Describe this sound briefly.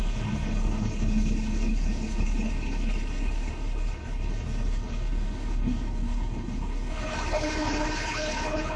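Blue-and-white Indian Railways multiple-unit power car passing close at low speed, its diesel engine running with a deep, pulsing rumble.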